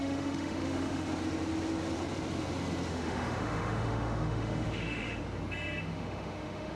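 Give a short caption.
Heavy diesel engines of a Caterpillar 385C excavator and 769D off-highway dump truck running steadily.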